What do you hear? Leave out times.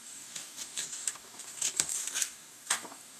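A small hand carving tool scraping and cutting into pumpkin flesh as a face is sculpted, in irregular clicks and short scrapes that come in clusters with pauses between.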